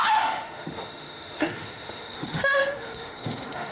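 A woman's loud shout, a brief scream-like call right at the start, then quieter, with a fainter single call about two and a half seconds in.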